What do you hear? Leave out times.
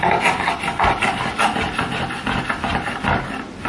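Chef's knife slicing bananas on a wooden cutting board.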